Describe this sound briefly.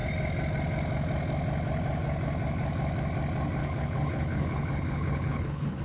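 A 6.6-litre LML Duramax V8 turbodiesel pickup engine runs with an even pulsing as the truck moves slowly across the yard.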